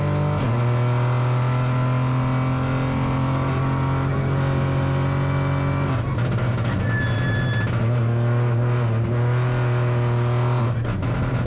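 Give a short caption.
Opel Corsa Rally4's turbocharged three-cylinder engine heard from inside the cockpit at stage pace, repeatedly revving up and dropping in pitch through quick gear changes.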